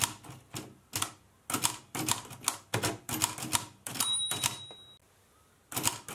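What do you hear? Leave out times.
Manual typewriter typing in fast runs of clacking keystrokes.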